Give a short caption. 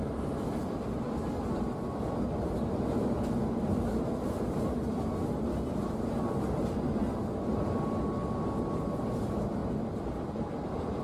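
Steady cabin noise of a Scania K360iB coach cruising on a highway: engine drone mixed with tyre and road noise, unchanging throughout.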